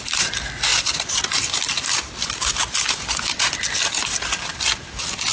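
Colored origami paper rustling and crinkling in irregular, faint crackles as folded units are handled and slid into each other's pockets.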